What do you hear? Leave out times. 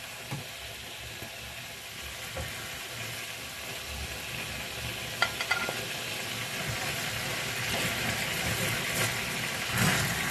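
Chicken pieces in sauce sizzling in a stainless steel pan, with a few sharp clicks of tongs against the pan and dish as the browned pieces are lifted out.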